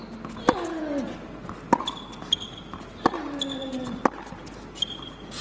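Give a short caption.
A tennis rally on an indoor hard court.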